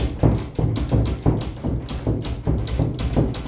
Sound effects > Objects / House appliances
DOORHdwr-Samsung Galaxy Smartphone Doorknob, Rattling Nicholas Judy TDC
doorknob, foley, knob, rattle